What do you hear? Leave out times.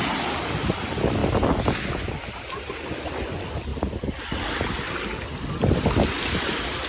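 Small sea waves washing up over the sand at the water's edge, with wind rumbling on the microphone.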